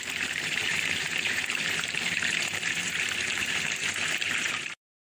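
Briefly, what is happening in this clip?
Coated chicken pieces frying in hot oil in a pan.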